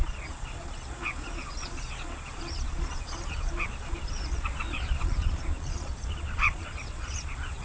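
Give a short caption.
Many birds calling over one another: short, scattered calls, a few louder than the rest, over a steady low rumble.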